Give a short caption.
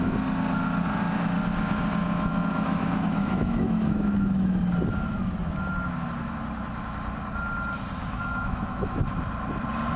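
Euclid R22 haul truck's Detroit six-cylinder diesel revving up and running at raised speed.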